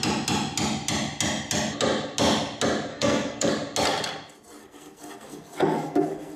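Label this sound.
file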